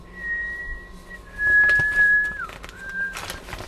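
A man whistling a slow tune: three long held notes and a short one, each a little lower than the last, the third sliding down at its end. Newspaper pages rustle briefly twice.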